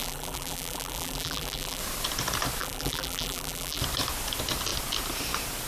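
Typing on a computer keyboard: an irregular run of light key clicks starting about a second in.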